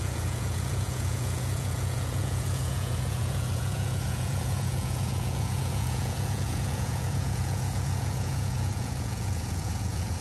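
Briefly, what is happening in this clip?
de Havilland Mosquito's Rolls-Royce Merlin V12 engines running steadily at idle, a loud, low, pulsing drone.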